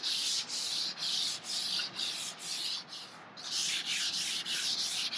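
400-grit sandpaper rubbed by hand over a dried water-based topcoat on a wooden dresser top, in light, even back-and-forth strokes about two or three a second, with a brief pause a little past halfway. This is the light sanding between coats that knocks down the grain raised by the water-based topcoat.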